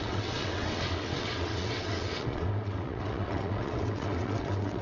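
Pressure washer running: a loud, steady rush of spraying water over a motor hum, as mud is blasted off a toy train.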